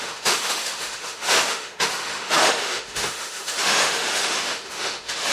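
Thin plastic carrier bag and plastic balloon packets rustling and crinkling in a string of irregular bursts as the packets are pushed into the bag.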